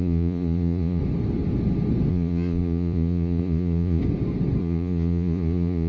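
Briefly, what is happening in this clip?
Airbus A320-200 cabin noise heard from a window seat during descent.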